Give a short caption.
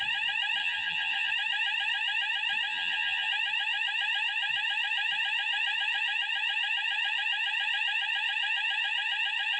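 Addressable fire alarm sounders sounding a continuous, rapidly sweeping alarm tone after a smoke detector has been set off during a system test.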